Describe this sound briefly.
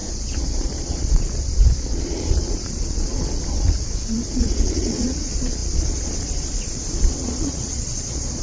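A steady, unbroken shrill chorus of summer insects, with soft low thumps of footsteps on the asphalt road.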